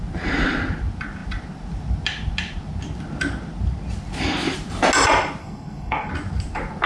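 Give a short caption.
Small screwdriver working at the throttle gear linkage in a 1979 Johnson 15 hp outboard's tiller handle to get a pin out: a scatter of light metal clicks, taps and scrapes.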